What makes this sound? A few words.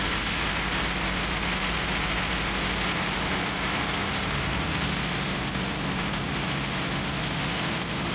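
noise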